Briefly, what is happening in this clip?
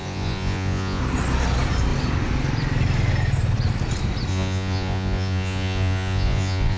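Road traffic running steadily.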